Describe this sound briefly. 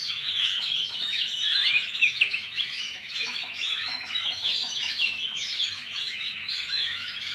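Several caged goldfinch-hybrid finches chirping and twittering without a break, their high calls overlapping densely.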